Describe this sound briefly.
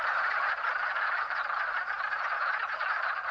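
Chorus of hundreds of male wood frogs giving their mating calls at once, so many overlapping that they run together into one unbroken din.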